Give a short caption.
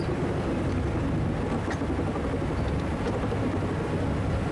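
Cog railway train climbing Mount Washington, its cog wheel engaging the Marsh rack rail in a steady, loud rumble.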